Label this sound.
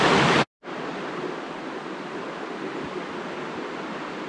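creek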